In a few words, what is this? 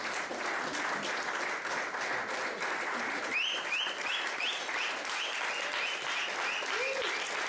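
applause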